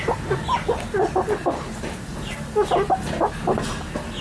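Chickens clucking softly while feeding, in two runs of quick short clucks with a pause between them.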